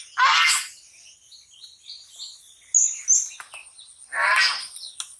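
Fish thrashing in a tub of water, with two short splashes about four seconds apart. Small birds chirp sharply in between.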